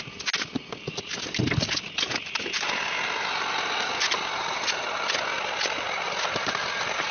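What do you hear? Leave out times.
Small clicks, rustling and scraping of hands working vinyl wrap film onto a car door, over a thin steady high whine.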